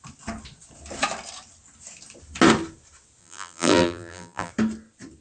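Intake manifold being set down and fitted onto a Mercedes V6 engine: light clatter, then two sharp knocks about a second apart near the middle, the second loudest with a brief ring.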